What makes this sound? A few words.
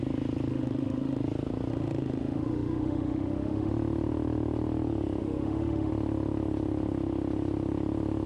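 ATV engine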